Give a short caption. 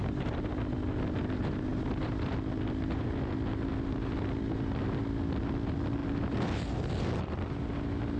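Motorcycle engine running at a steady cruise, with heavy wind noise buffeting the microphone.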